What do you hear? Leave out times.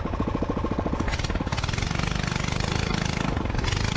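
Go-kart engine idling with a steady chug.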